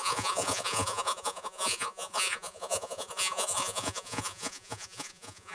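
A puppy's claws scrabbling and skittering: a dense, irregular run of quick scratchy clicks.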